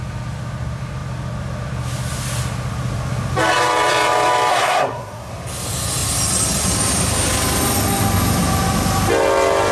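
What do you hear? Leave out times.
Freight train's diesel locomotives (KCS 4039 leading CN 3904) approaching and passing, the lead unit's air horn sounding a string of long and short blasts for a grade crossing.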